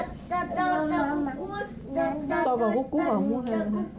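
A young girl singing short phrases in a high child's voice, the notes held and stepping up and down, with brief breaks between phrases.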